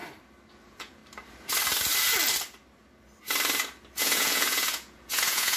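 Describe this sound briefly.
Impact wrench loosening the 12 mm bolts of a Toyota Soluna automatic transmission case.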